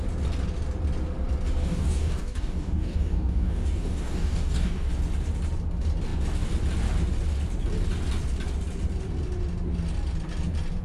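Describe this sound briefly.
Van Hool A300 city bus heard from inside: the engine and road noise of driving, easing off after about half the time as the bus slows.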